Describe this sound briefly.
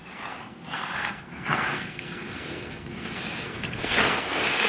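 A few sharp clicks as ski boots snap into bindings.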